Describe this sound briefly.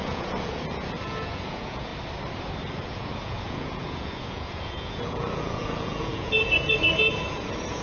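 Road traffic on rain-soaked, waterlogged streets: a steady wash of engines and tyres on wet road.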